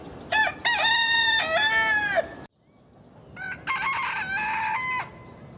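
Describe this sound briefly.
Roosters crowing.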